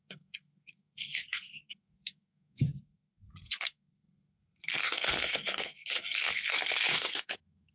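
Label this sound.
plastic packaging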